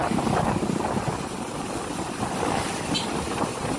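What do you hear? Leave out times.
Wind rushing over the microphone on a moving motorcycle, swelling and easing in gusts, with the motorcycle's engine running underneath.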